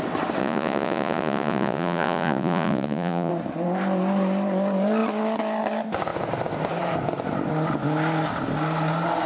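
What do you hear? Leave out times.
A run of turbocharged cars' engines revving hard, their pitch climbing and dropping through gear changes, with blow-off valves venting on lift-off.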